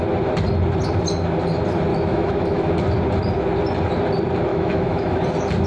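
Steady drone of a ship's engines and machinery, a constant low rumble with a steady hum. A few basketball bounces and short shoe squeaks on the deck court sound over it.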